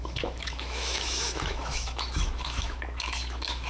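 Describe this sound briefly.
Two people biting into and chewing slices of sour green apple, with many short crisp crunches and wet mouth sounds.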